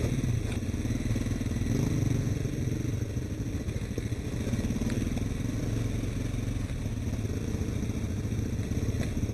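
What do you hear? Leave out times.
ATV engine running steadily as it is ridden over mud and gravel, the engine note rising and falling a little with the throttle.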